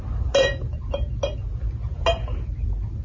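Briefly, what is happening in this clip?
A series of light, irregular clinks and taps of small hard objects, several with a brief ringing tone, over a low steady hum.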